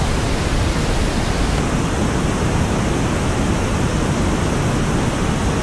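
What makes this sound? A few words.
pink noise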